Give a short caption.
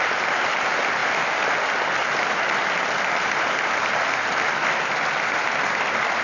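A large seated audience applauding.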